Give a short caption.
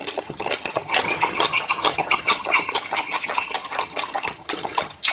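Close-miked eating of curry ramen: wet chewing and noodle slurping.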